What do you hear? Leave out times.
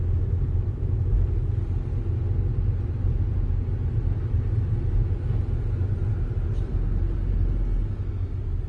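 Excavator's diesel engine running steadily: a loud, low rumble heard from inside the operator's cab, with a few faint ticks.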